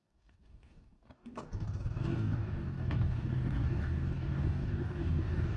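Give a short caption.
Ski-Doo snowmobile engine starting.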